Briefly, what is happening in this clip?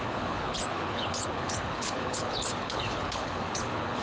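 Small birds chirping.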